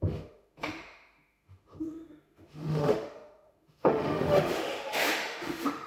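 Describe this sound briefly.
Hand work at a kitchen countertop and backsplash: several short, sharp knocks.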